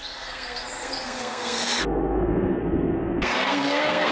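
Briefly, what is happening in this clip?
Peugeot 207 Super 2000 rally car's naturally aspirated 2.0-litre four-cylinder engine revving hard, its note rising and falling through gear changes and lifts, in several abrupt cuts.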